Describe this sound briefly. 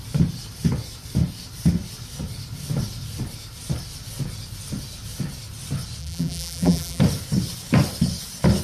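Feet of a Raspberry Pi hexapod robot tapping on a hardwood floor as it walks.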